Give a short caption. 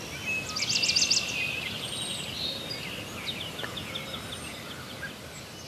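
Outdoor ambience.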